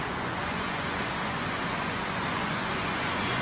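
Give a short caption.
Steady road traffic noise on a city street.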